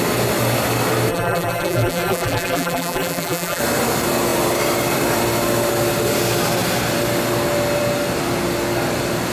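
Steady mechanical hum and air noise of a large, nearly empty train station concourse, with a low drone and a few faint steady tones over it.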